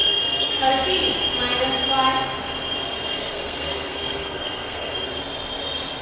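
A steady high-pitched whine, with faint voices heard briefly about half a second in.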